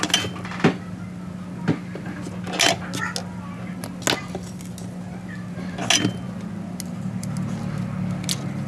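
Scattered short clicks and light knocks from wires and small parts of a disassembled hair dryer being handled and twisted on a workbench; the sharpest comes about two and a half seconds in. A low steady hum runs underneath.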